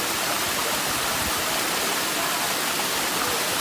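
Small waterfall pouring over rocks into a pool: a steady, unbroken rush of falling water.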